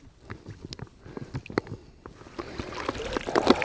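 Water sloshing and splashing around a soft plastic bottle held underwater with a sock over its mouth, filling through the sock as a coarse pre-filter, with scattered small clicks. The splashing grows louder in the last second and a half as the bottle is lifted out and water runs off the sock.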